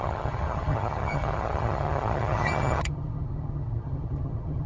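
Ford Mondeo cabin noise on the move: a loud rushing road and wind noise with a few short high tones, which changes sharply about three seconds in to a lower, steadier engine and tyre drone.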